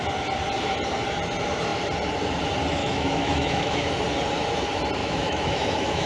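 A vehicle running steadily: an even rumble and hiss with a held whine on top.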